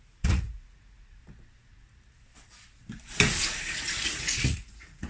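A piece of banana dropping into a plastic blender jar with one sharp thud. About three seconds later comes a second and a half of loud, even hissing noise, with a few light knocks after it.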